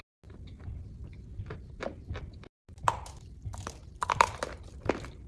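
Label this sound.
chewing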